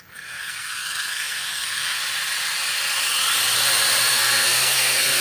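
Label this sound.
toy drone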